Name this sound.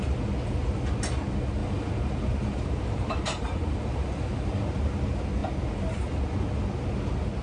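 pot and bottles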